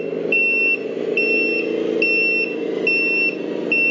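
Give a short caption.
An RC tractor truck's onboard sound system plays a simulated truck diesel engine running steadily.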